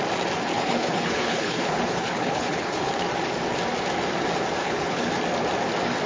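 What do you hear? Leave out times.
Steady noise inside a truck's cab while driving on a wet road: tyres running through water, with a low engine hum underneath.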